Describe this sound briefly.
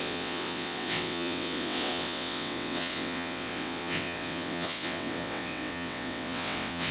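Induction brazing machine running with a steady high-pitched whine, while metal parts are handled against it in about ten sharp, irregular clacks.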